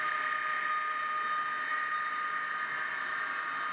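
HO-scale model train running on the layout, its small electric motor giving a steady whine that holds one pitch.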